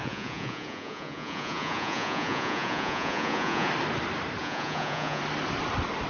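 Small waves washing onto a pebble beach: a steady rushing noise, with a low steady hum coming in about one and a half seconds in and again near the end.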